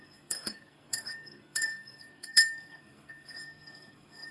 Sound effects > Objects / House appliances
Stirring Tea with a Spoon
A teaspoon clinking against the side of a teacup while the tea is being stirred in a circular motion